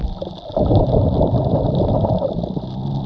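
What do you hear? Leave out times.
Muffled water noise heard from an underwater action camera in its housing.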